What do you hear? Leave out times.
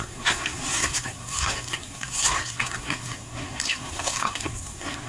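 Close-miked biting and chewing of elote, a boiled corn cob coated in mayo and crushed Hot Cheetos: repeated crunchy bites of the kernels and chewing.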